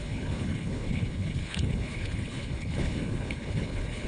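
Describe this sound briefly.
Water rushing along the hull of a Hobie 18 catamaran sailing at speed, with wind buffeting the microphone.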